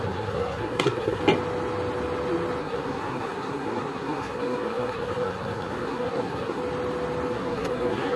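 A glass pot lid clinks three times as it is set onto a frying pan about one to one and a half seconds in. Underneath, an induction cooktop hums steadily while the chicken curry is brought back to the boil.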